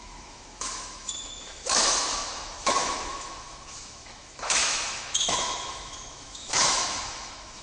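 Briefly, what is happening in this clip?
Badminton rackets striking a shuttlecock back and forth in a rally.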